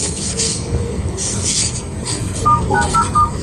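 Phone dialer keypad tones: a quick run of about five short two-tone beeps in the last second or so, whose pitches fit the keys *#0*# being entered. Soft rustling bursts run throughout.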